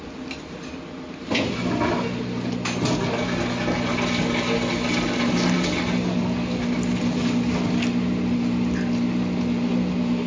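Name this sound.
appliance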